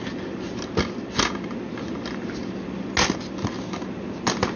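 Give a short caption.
Plastic DVD cases being handled: scattered sharp clicks and knocks at irregular intervals as a case is snapped shut and cases are moved and set down, with faint handling rustle between.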